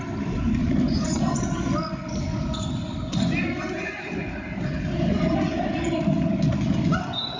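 Players' indistinct calls and shouts during an indoor futsal game, echoing in a large sports hall, with a few sharp thuds of the ball being kicked; the loudest comes about six seconds in.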